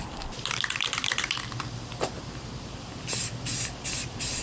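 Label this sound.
spray paint can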